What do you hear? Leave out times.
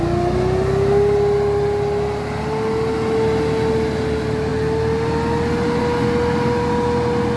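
Tractor engine running.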